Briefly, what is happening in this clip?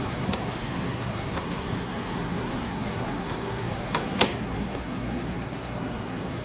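Steady hum of a fan and kitchen machinery.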